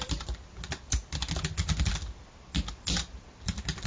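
Computer keyboard being typed on: a quick run of keystrokes for about two seconds, a short pause, then a few more strokes, one of them sharper and louder than the rest.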